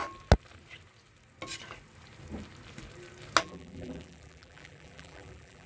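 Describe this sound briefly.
Spatula stirring ground pork and broccoli in a frying pan, knocking and scraping against the pan several times over a faint sizzle.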